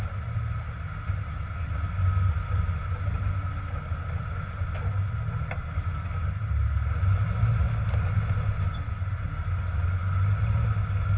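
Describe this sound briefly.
Jeep TJ engine running steadily at low speed while crawling over rocks, a low rumble that swells a little now and then, with a faint steady high whine above it.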